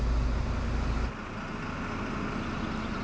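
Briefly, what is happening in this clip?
City bus engine running steadily with a low hum as the bus moves, broken by several short hisses of compressed air from the bus's air system.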